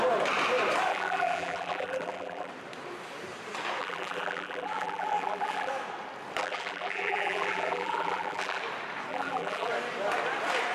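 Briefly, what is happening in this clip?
Ice hockey game sound in an indoor rink: players' and spectators' voices calling out, with sharp clacks and bangs of sticks, puck and bodies against the boards and glass.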